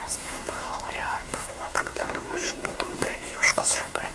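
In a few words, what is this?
whispering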